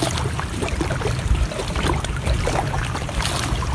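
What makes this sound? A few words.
lake waves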